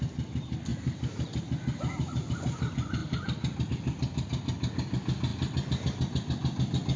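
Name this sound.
engine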